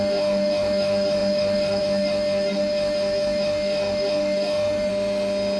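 Xhorse Dolphin key cutting machine's spindle motor running with a steady, even whine as it starts cutting a Honda HON66 key blank.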